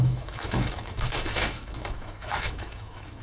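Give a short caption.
Foil trading-card pack wrappers crinkling as baseball card packs are handled and opened, in short irregular crackles.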